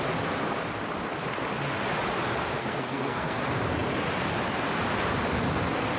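Steady rush of sea surf along the shore, mixed with wind buffeting the microphone.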